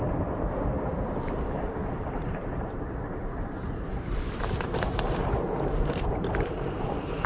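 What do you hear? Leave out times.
Low engine hum that fades away, with wind buffeting the microphone.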